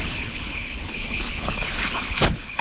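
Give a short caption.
Santa Cruz Megatower full-suspension mountain bike rolling fast down a dirt singletrack. The tyres rumble over the ground and there is wind noise, with a faint steady high whine.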